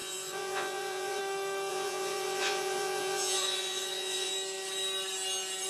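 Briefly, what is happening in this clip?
Scratching and rubbing of a pencil, steel ruler and square on a thick wooden disc being marked out, over a steady tone from a running machine.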